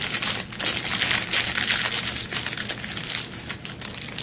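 Thin clear plastic bag crinkling in the hands as small plastic food picks are pulled out of it. A dense run of crackles that thins out near the end.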